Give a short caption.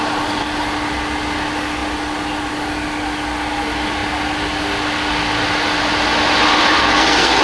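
Outdoor ambience with a car passing.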